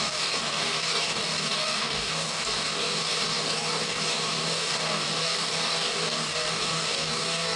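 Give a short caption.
Countertop electric jug blender running steadily at speed, blending a smoothie of milk, oats, fruit and nuts.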